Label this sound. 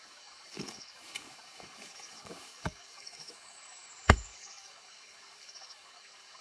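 chopping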